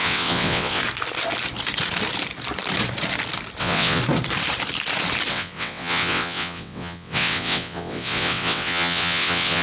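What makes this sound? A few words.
plastic wrapping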